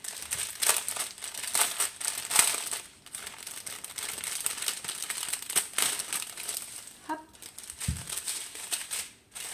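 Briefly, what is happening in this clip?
Thin plastic bags crinkling as they are handled and unfolded: a strip of small plastic pouches of diamond-painting rhinestones. The crackling is dense and irregular.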